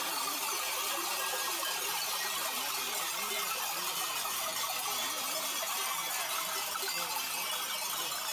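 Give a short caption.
A large flock of sheep on the move, their neck bells clanking continuously, with many sheep bleating.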